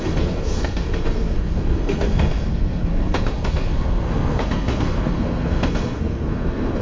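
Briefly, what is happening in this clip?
Freight train of tank cars and flatcars rolling past at close range: a steady rumble of steel wheels with irregular clacks over the rail joints.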